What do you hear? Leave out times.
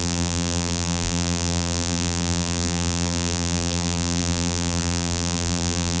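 Waterfall rushing steadily: an even hiss of falling water that holds one level throughout.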